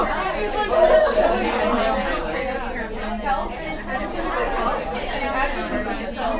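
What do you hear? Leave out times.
Many women talking at once in small groups, overlapping conversations merging into a steady chatter in a large room.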